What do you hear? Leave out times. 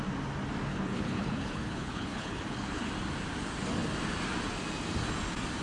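Suspended monorail train running along its overhead beam as it pulls in and passes close by: a steady low rumble with a hum under it.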